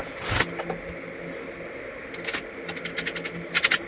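Light clicks and taps from handling a test cable and connectors on bench test gear, with a quick cluster of sharper clicks just before the end, over a faint steady electrical hum from the running equipment.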